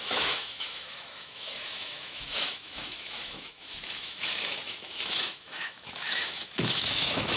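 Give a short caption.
Tabletop handling noises while white glue is squeezed from a bottle into a plastic cup.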